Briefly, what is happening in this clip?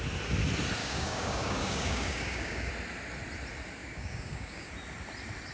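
Wind buffeting the microphone in gusts.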